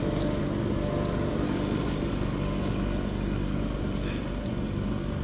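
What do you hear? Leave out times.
Small two-stroke engine of a handheld gas trimmer running at a steady pitch.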